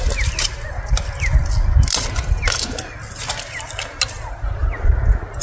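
Dry sticks being handled, snapped and laid on a small twig pile, with a few sharp cracks a few seconds apart over a low wind rumble.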